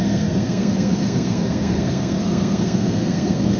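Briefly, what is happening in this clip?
Steady mechanical hum of running machinery, with a constant low drone and no breaks.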